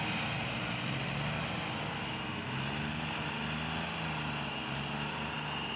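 Diesel farm tractor engines (New Holland and Massey Ferguson) working hard under heavy load while hauling a high-loaded sugarcane trolley, their pitch shifting as they pull. A thin high whine joins about two and a half seconds in and fades near the end.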